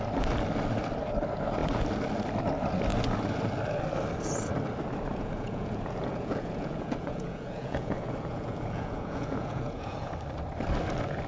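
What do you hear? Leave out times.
Longboard wheels rolling over a rough tarmac path.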